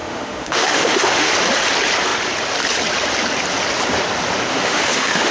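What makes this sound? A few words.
water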